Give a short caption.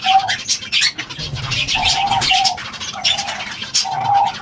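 Pigeons cooing in short repeated phrases, over a busy mix of high chirps and twitters from small birds.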